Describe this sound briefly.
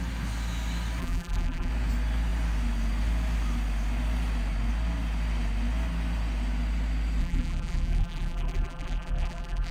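Diesel engine of a wheeled excavator running as it digs and swings loads of soil, its note strengthening and easing with the work.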